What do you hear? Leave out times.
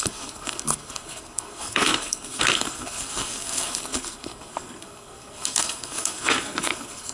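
Fabric-covered foam cheek pad and liner of a Ski-Doo BV2S snowmobile helmet being handled and pressed into the shell: rustling and crinkling, with scattered sharp clicks and snaps.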